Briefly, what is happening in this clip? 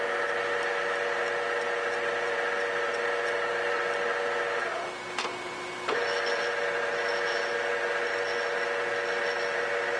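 2007 Summit 20X60B engine lathe running with a steady hum.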